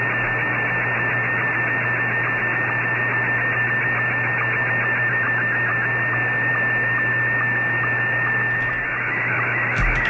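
Slow-scan television (Scottie 1) picture transmission on the 20-metre amateur band at 14.230 MHz, heard through a software-defined radio's sideband audio over steady band hiss. A tone near 2 kHz with faint regular ticks holds steady for most of the time, then breaks into a busier, shifting warble near the end as the picture content changes.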